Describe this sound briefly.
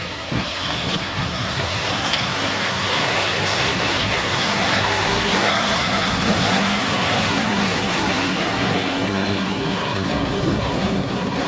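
Small gasoline lawn-equipment engines running steadily: a 20-inch push mower and a string trimmer cutting grass.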